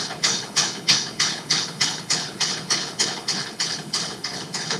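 Ratchet wrench being worked in quick, even back-and-forth strokes, about three a second, each stroke a short rasp of pawl clicks, turning a bolt on a pinsetter. The strokes grow weaker near the end.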